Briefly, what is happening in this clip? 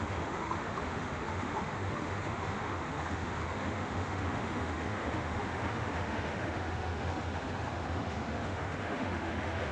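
Shallow river running over rocks and small rapids: a steady, even rush of water.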